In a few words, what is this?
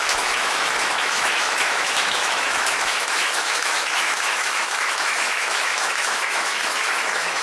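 applause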